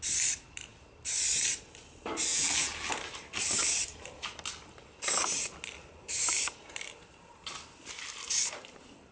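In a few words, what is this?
spray paint can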